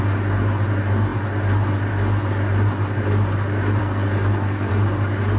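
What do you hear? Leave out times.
Hotpoint WMA 30 washing machine during its rinse: the drum turning laundry through water.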